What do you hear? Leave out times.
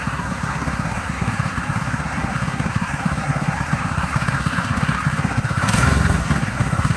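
Lifan 6.5 hp single-cylinder four-stroke petrol engine with a slow-speed reduction shaft, running steadily on the bench.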